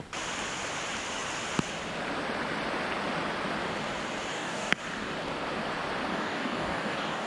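Steady rushing hiss of heavy rain falling through wet forest, with three faint sharp ticks spread across it.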